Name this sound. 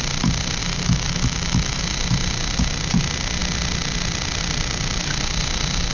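paper handling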